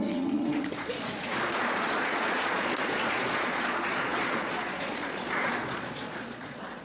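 The last held note of a congregational hymn with accompaniment ends about half a second in, then the congregation applauds, the clapping thinning out and fading toward the end.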